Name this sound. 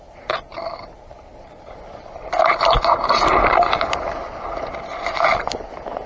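airsoft gun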